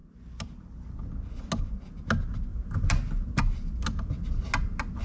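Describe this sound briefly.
Small hand tool and plastic radar detector mirror-mount bracket clicking as the bracket is adjusted and tightened.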